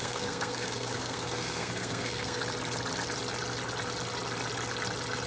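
A pot of chicken, potato and capsicum curry simmering on a gas stove: a steady hiss with faint crackling throughout, over a low steady hum.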